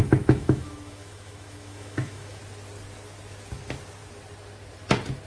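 Cookware knocking as a frying pan is set on the stove: a quick run of four knocks, then single knocks about two and five seconds in.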